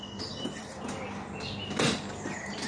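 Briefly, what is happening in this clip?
Irregular knocks and clicks of a curved Victorinox filleting knife and a hake being handled on a plastic cutting board, spread unevenly with quiet stretches between.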